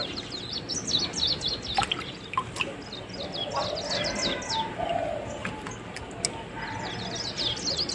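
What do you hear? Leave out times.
Birds chirping and calling.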